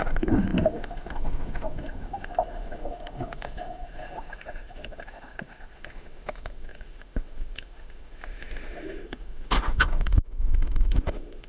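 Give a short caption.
Muffled underwater water movement and bubbling, with a few louder gurgling surges.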